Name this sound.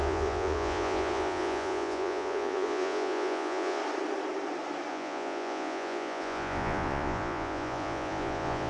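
ambient drone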